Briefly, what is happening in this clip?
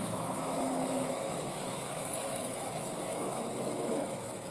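Hornby Dublo 3-rail model trains running over loose-laid tinplate track, a steady mechanical running noise of wheels and motors on the metal rails.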